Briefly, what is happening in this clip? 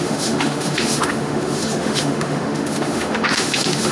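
Sheets of paper and card being handled and turned over inside a cardboard folder: dry rustles and crackles.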